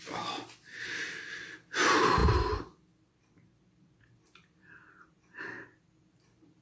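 A man blowing his nose into a tissue, his nose running from very spicy noodles: three blows, the third, about two and a half seconds in, the loudest and longest. A few short puffs of breath follow near the end.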